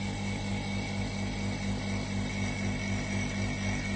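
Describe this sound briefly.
Small electric vacuum pump running steadily, drawing vacuum on a filter flask to pull sunflower oil sludge through the filter. Its hum pulses fast and evenly, with a steady high whine over it.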